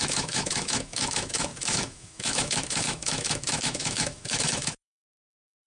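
Typewriter keys typing in a quick run of keystrokes, with a short break a little before halfway, then stopping abruptly about a second before the end.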